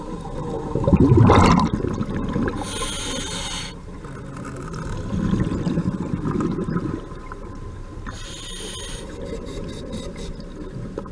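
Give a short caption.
Muffled underwater sound: water moving and bubbling in low swells, with a few brief hisses.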